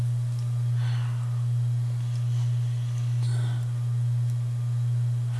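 A loud, steady low electrical hum, one unchanging tone, with faint soft rustles about a second in, around three and a half seconds in and near the end.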